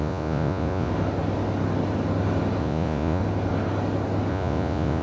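Steady low electrical hum with a hiss beneath it, unchanging throughout, with no ticks or other events.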